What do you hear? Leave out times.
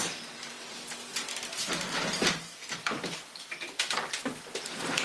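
Breakfast-table clatter: scattered clinks and knocks of mugs, spoons and jars, and a wooden bentwood chair being taken hold of and moved at the table.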